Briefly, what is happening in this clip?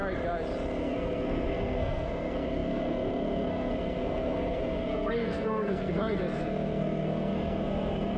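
Yamaha 450 single-cylinder dirt bike engine running at a steady pace while being ridden, its note holding level throughout.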